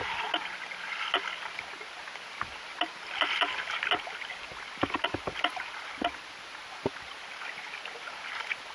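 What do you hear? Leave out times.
Water sloshing and splashing at the surface around an underwater camera housing held at the waterline, with scattered sharp clicks and taps.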